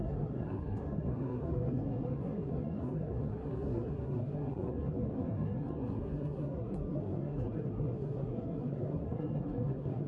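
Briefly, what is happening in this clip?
Cabin noise of a jet airliner in cruise flight.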